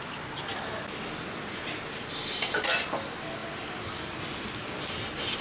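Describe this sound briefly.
Metal spatula clinking and scraping against a nonstick tawa as battered bread slices are turned and stood on their edges.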